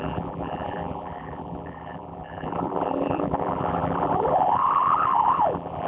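Paragliding variometer beeping in short, evenly spaced pips about two a second over wind rushing on the microphone in flight. About four and a half seconds in, a whistling tone glides up, holds, and drops away.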